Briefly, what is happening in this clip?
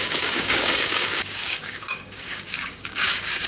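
Dry cereal flakes pouring and rattling into a ceramic bowl in two spells, with scattered clinks between them.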